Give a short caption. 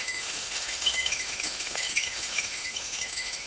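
Basset bleu de Gascogne hounds giving tongue on a hare's scent.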